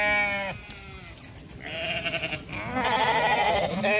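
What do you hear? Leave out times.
Zwartbles lambs bleating, one quavering bleat after another.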